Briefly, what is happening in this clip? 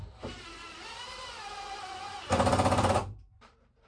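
Cordless impact driver driving a screw into wood.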